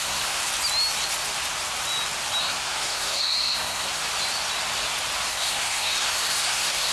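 Outdoor nature ambience: a steady hiss with a handful of short, high bird chirps scattered through it, fading out at the very end.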